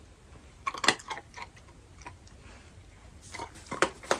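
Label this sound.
dog chewing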